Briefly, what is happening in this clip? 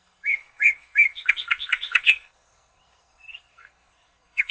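A bird singing.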